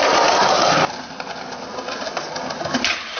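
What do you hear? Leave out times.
Skateboard wheels rolling over concrete paving.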